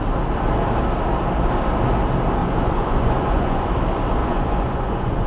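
Steady road and tyre noise heard inside a moving car's cabin: an even low rumble with no distinct events.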